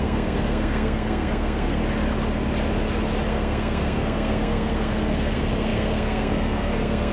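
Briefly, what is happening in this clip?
Cessna 182's piston engine and propeller droning steadily in cruise, heard from inside the cabin, with one strong held note under a constant hum.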